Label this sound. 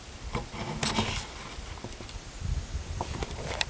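handling noise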